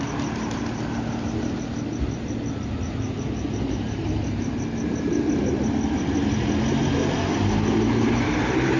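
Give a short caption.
Road traffic.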